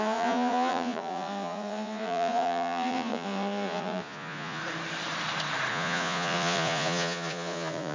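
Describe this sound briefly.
Citroën C2 rally car's engine accelerating hard.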